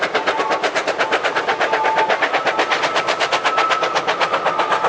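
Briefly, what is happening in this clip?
Vale of Rheidol narrow-gauge 2-6-2 tank steam locomotive working hard with a freight train, its exhaust beating fast and evenly and growing louder as it comes nearer.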